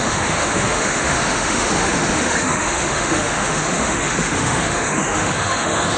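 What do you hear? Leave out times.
A torrent of floodwater rushing down a street, a steady churning roar of water.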